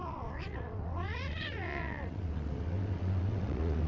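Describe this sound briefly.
Kittens meowing.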